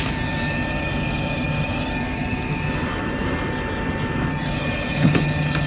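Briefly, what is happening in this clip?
Hot air rework station blowing steadily, a fan noise with a thin high whine.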